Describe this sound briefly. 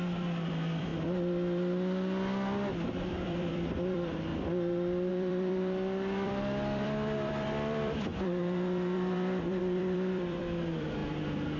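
Side-by-side with a swapped-in Yamaha Viper 1050 snowmobile three-cylinder engine, driven hard.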